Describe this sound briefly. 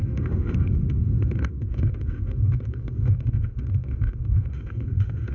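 Motorcycle engine running at low riding speed, with wind rumble on the microphone.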